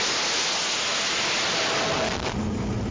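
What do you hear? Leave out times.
Jet-powered dragster's turbojet running with its afterburner lit: a loud, steady roar.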